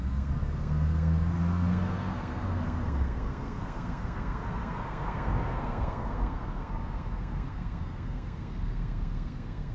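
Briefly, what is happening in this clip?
Road traffic: cars passing on a multi-lane road over a steady low rumble.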